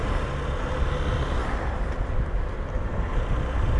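Honda CB125F's single-cylinder four-stroke engine running steadily as the motorcycle rides along a road, mixed with a low rumble of road and wind noise.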